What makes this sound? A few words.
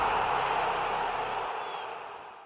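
intro sting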